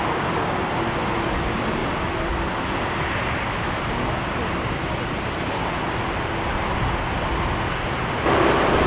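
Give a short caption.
Rolls-Royce Trent 970 turbofan engines of an Airbus A380-841 taxiing at low thrust: a steady jet rumble with a faint whine.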